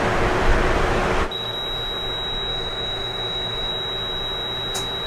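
Loud rushing noise, then about a second and a half in a steady high-pitched beep from a Fluke clamp meter's continuity tester, held while the probes touch the grinder armature's commutator, signalling a closed circuit. A short click comes near the end.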